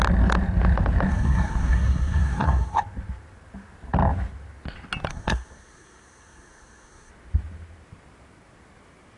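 Wind and rolling noise of a bicycle ride on an action camera, with sharp rattles, dying away about three seconds in as the bike comes to a stop. Then a few scattered clicks and knocks and a single dull thump.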